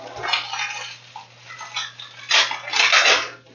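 Panini Prizm trading-card pack wrappers crinkling and cards being handled and dropped onto stacks, in a few rustling bursts, the loudest from about two and a half to three and a half seconds in.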